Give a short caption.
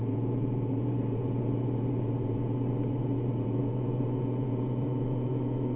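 Honda Gold Wing touring motorcycle engine running steadily at cruising speed, picked up by a camera mounted on the bike, with wind and road noise.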